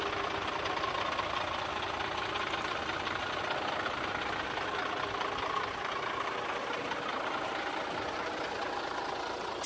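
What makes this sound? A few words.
truck engine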